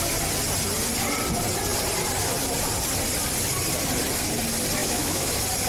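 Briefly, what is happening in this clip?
Steady hiss.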